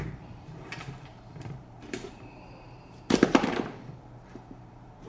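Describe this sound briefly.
Knocks and clatter of objects being handled on a workbench: a few light clicks and taps.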